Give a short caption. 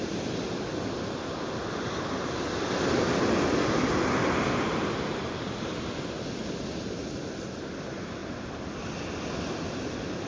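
Ocean surf breaking and washing up a sandy beach.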